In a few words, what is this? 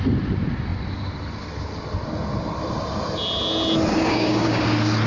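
engine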